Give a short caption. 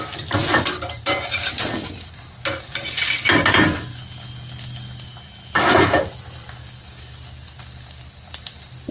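A metal turner scraping and clinking against a stainless steel frying pan as a cooking omelet is loosened, in a string of short scrapes over a faint sizzle.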